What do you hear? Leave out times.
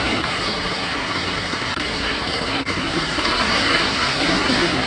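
Steady factory machinery noise: a constant hum and hiss with a faint low steady tone, unchanging throughout.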